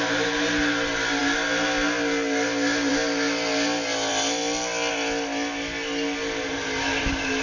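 NASCAR stock car's V8 engine held at high revs during a burnout, a loud, steady drone whose pitch wavers briefly about halfway through, with the rear tyre spinning and smoking on the asphalt.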